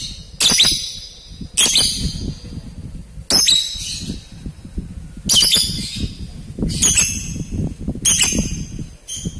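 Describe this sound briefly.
Lovebird giving about ten sharp, shrill calls at irregular intervals.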